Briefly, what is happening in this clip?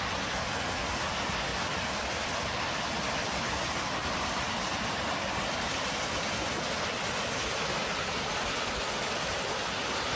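Waterfall: a steady rush of falling water that grows gradually louder.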